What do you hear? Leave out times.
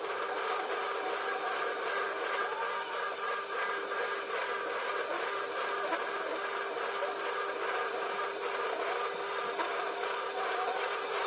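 Small horizontal metal-cutting bandsaw running and cutting through hex steel bar.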